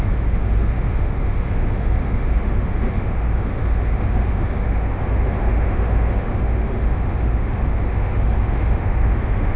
Power Station of Art, Shanghai - The top floor of the museum
Standing on the top floor of the museum platform, Construction site sounds, There are many boats traveling the river by, Binaural recording, Zoom H6+ Soundman OKM II